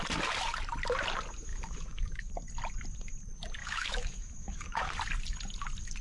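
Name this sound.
water splashing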